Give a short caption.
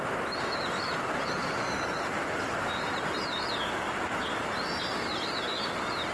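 Small birds calling off and on with short, high, sweeping chirps, over a steady background hiss.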